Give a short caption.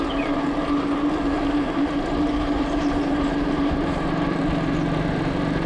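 A motor running steadily with a humming tone.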